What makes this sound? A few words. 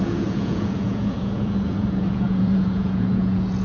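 traffic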